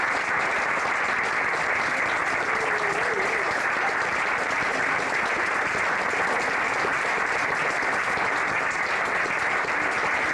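Theatre audience applauding steadily, a dense unbroken clapping.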